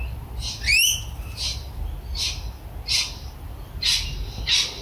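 Small birds calling: one rising whistled call about a second in, then a run of short, high chirps roughly every half second to a second.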